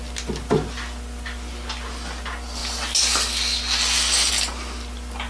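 Light knocks of a steel electrode plate being set down in the bottom of a plastic-lined tank, then a rustle lasting over a second, about two and a half seconds in. A faint steady hum runs underneath.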